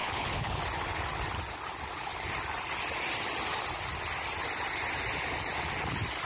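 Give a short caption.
Steady rush of wind and water, with wind buffeting the microphone in an uneven low rumble.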